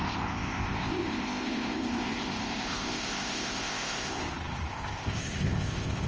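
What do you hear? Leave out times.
Heavy diesel earthmoving machinery running steadily, with a few short sharp bursts of noise.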